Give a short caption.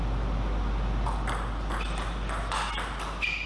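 Table tennis ball clicking back and forth between the paddles and the table in short rallies, in bursts with pauses between points.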